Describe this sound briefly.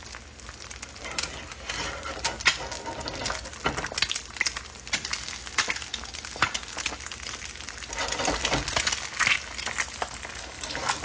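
Eggs frying in hot oil in a carbon steel pan.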